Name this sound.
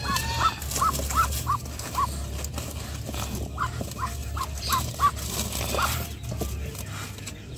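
Muscovy duck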